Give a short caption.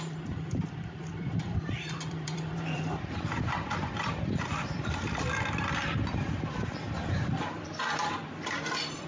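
Scattered metal clanks, knocks and scrapes from hand work on a rusty walking tractor's frame, tines and gearbox.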